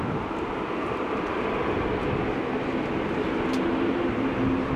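Engines of an Airbus A350-1000 jetliner running at taxi power as it rolls past close by: a loud, steady rumble, with a low hum joining about halfway through.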